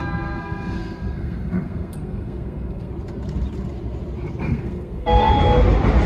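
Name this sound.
train horn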